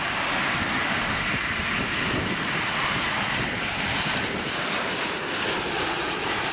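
Jet engines of a Ryanair Boeing 737-800 on short final, a steady loud rushing noise, with a thin high whine coming in over the second half. Wind and rain striking an umbrella over the microphone add to the noise.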